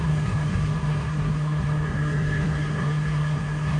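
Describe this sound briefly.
2003 Chevrolet Trailblazer's 4.2-litre inline-six idling steadily just after a water pump replacement, with a faint whine that slowly falls in pitch; no grinding, and the owner judges that it sounds good.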